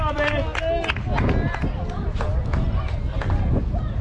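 Voices of players and spectators calling out across a baseball field, none of it clear speech, over a steady low rumble.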